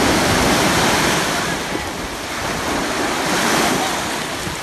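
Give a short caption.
Small ocean waves breaking in the shallows and washing up the sand, the surf noise swelling and easing with each wave.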